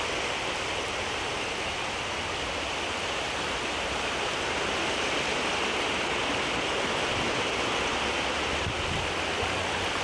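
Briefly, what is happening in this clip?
Shallow sea water washing and rippling at the water's edge: a steady rush that swells and eases slowly.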